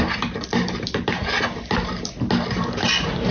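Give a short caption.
A spoon clicking and scraping against a bowl as slime is stirred.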